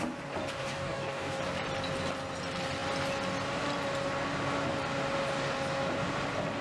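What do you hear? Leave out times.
Hydraulic demolition excavator running under load with a steady, slightly wavering whine, its sorting grab tearing at a brick wall, with scattered knocks and crunches of falling brick and rubble.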